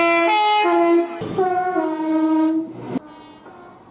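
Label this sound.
train horn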